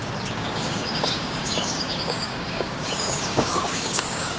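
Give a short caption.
Birds chirping and twittering over a steady background rumble.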